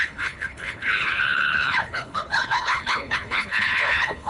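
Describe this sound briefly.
A few notes of a tinkly tune.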